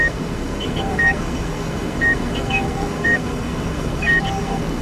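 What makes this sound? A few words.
patient monitor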